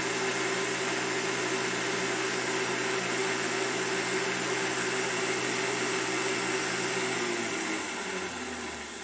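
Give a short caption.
Tilt-head stand mixer with a wire whisk whipping heavy cream in a steel bowl toward peaks.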